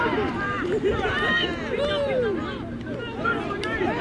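Several voices shouting and calling over one another from the sideline and field during a rugby league game, with a faint steady hum underneath.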